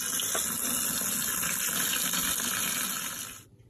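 Cold tap water running in a steady stream onto blanched broad beans and peas in a stainless-steel colander, cooling them to stop the cooking. The water sound fades out near the end.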